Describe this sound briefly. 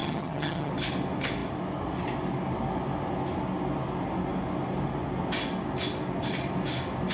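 Hand hammer striking hot steel bar stock on an anvil while forging.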